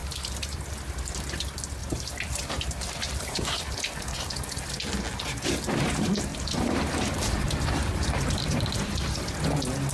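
Scattered drips and small splashes of water as hands work in a torn, wet plastic flexibag that holds dirty water instead of oil.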